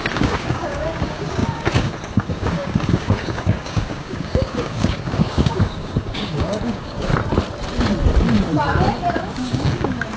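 Footsteps and scuffing of many hikers shuffling down a dirt trail, with irregular knocks of boots and gear, under indistinct background chatter.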